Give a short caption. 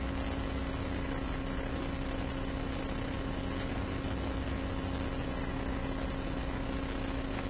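Steady hum and hiss of courtroom room tone, with one constant pitched tone held throughout.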